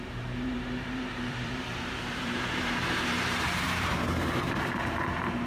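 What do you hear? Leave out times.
A car passes on the road.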